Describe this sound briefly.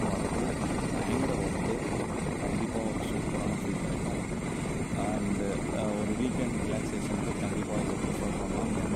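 Suzuki Gixxer 155 motorcycle ridden at about 35 km/h: its single-cylinder engine runs steadily under heavy wind rush on the microphone.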